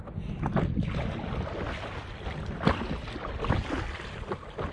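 Water sloshing and slapping against a stand-up paddleboard with the splashes of paddle strokes, and wind rumbling on the microphone.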